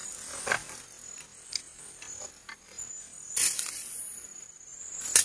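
Night insects trilling steadily at a high pitch, with scattered small rustles and clicks, a short burst of noise about three seconds in, and one sharp click about five seconds in.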